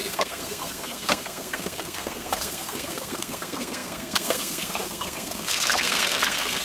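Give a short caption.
Hot oil sizzling and bubbling steadily in a deep-frying pot, with occasional sharp clicks.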